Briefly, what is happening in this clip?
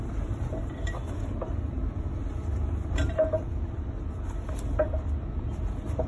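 A burning backpack being grabbed and lifted off its mat: a few sharp, lightly ringing clinks.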